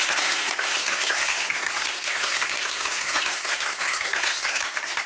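Large audience applauding, a dense steady clapping.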